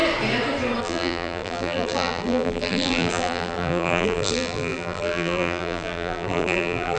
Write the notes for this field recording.
hearing to political propaganda while eating fishes, (not)understanding is not so minor part of tasteful pleasure of eating at this public gathering, project ”silent spaces”